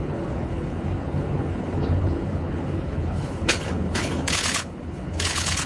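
CH-53 heavy-lift helicopter lifting off, its rotors and turbine engines running with a steady low drone. Several short bursts of hiss come about halfway through.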